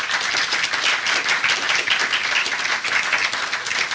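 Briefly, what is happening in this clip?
Audience applauding.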